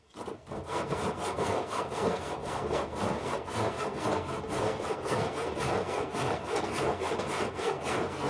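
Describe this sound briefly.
A hand saw cutting a piece of weathered wood with quick, steady back-and-forth strokes.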